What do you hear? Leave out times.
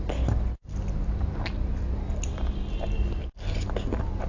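Close-miked eating sounds: a person chewing mouthfuls of rice and fish curry eaten by hand, with the wet squish of fingers mixing rice on the plate. The sound breaks off abruptly several times, as short clips are cut together.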